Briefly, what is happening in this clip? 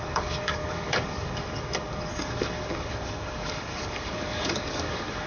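Scattered, irregularly spaced clicks and light knocks of hand tools and metal parts being handled in an engine bay.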